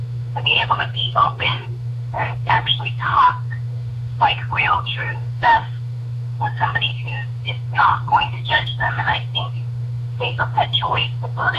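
A person talking over a telephone line, the voice thin and cut off above the speech range, with a steady low hum underneath.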